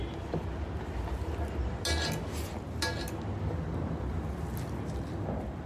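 Hands mixing rice and greens on steel plates, with two sharp metallic clinks against a plate about a second apart.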